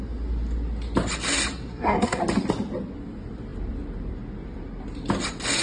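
Desktop tape wrapping machine running its wrap cycles on a copper wire coil: a short, high hiss followed by a brief mechanical whir and rubbing, twice, about four seconds apart.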